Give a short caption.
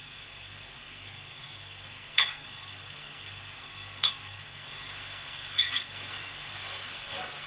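Food sizzling in a granite-coated frying pan while a spatula stirs and scrapes through it.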